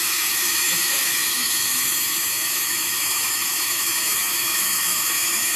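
Dental air-water syringe blowing a steady hiss of air, drying the prepared tooth ahead of the slow-speed handpiece.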